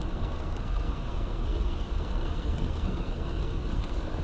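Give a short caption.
Steady engine and tyre noise from inside a car driving on a wet road in the rain, with rain on the windscreen.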